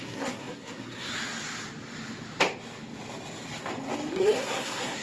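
Small knife slitting packing tape and cardboard on a shipping box, a scratchy scraping and rustling, with one sharp click near the middle.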